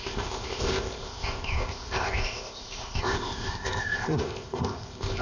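Hen calling several times in the second half: one held, slightly arched call, then a few shorter ones. There are a couple of sharp knocks about a second apart earlier on.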